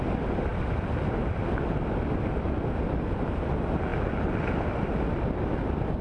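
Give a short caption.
Steady wind rush and road noise on a helmet-mounted microphone with a makeshift wind cover, riding a Honda ST1300 touring motorcycle at a constant cruising speed.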